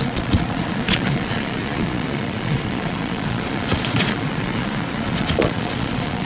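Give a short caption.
Needle and wool yarn drawn through a kilim's weave during hand re-weaving: soft rustling and scratching of fibre, with a few sharp clicks, over a low steady hum.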